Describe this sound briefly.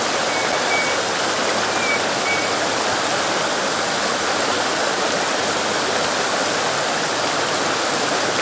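Shallow river water flowing in a steady, even rush, with a few faint high chirps over it.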